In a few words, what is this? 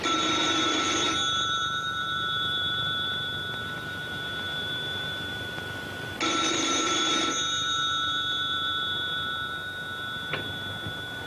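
telephone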